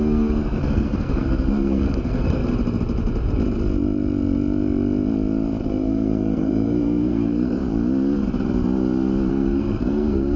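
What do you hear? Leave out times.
Dirt bike engine running under the rider, its pitch climbing and falling back again and again as the throttle opens and eases off on a rough dirt track, over a steady low rumble.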